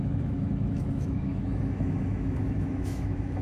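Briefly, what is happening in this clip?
Semi truck's diesel engine running steadily under way, heard from inside the cab as a low drone.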